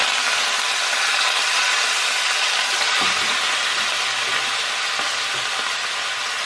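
Raw ground turkey sizzling and frying in hot olive oil in a large pot as it is dropped in by hand. The sizzle swells right at the start as the meat goes in, then holds steady.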